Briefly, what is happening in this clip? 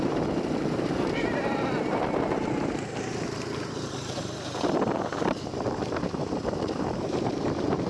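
1993 Honda XR200R's single-cylinder four-stroke engine running steadily as the bike rides along a dirt road, with wind on the microphone.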